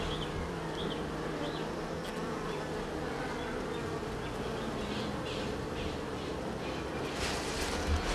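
Honeybee colony buzzing in an open brood chamber: a steady, even hum of many bees. The beekeeper judges the colony healthy at first glance.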